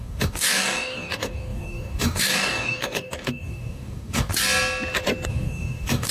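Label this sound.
air rifle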